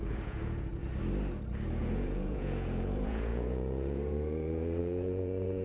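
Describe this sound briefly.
Motorcycle engine pulling away and accelerating.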